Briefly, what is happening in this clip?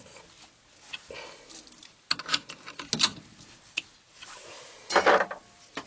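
Metal clicks and clinks from a chuck key and the steel jaws of a four-jaw independent lathe chuck as a plastic block is clamped and the chuck turned by hand.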